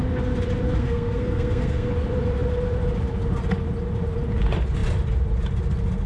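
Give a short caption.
Trike riding on a paved path: steady rumble of wind and tyres with a hum that drifts slightly in pitch.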